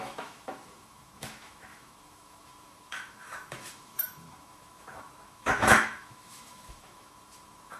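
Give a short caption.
Small steel knife parts handled on a wooden workbench: light clicks, taps and scrapes as a Mora knife's bolster and wooden handle are fitted onto the blade's tang.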